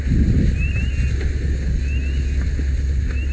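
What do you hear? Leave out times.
A fire hose stream spraying water onto a burning structure over the steady low drone of a fire engine running its pump.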